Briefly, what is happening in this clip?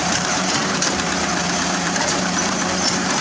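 Caterpillar 336D L excavator's diesel engine running steadily while the machine digs.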